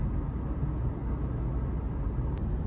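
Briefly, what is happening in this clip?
Road noise heard inside a moving car: a steady low rumble of engine and tyres.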